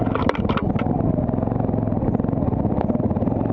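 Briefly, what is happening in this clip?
Dirt bike engine running steadily as the bike picks its way over a rocky trail.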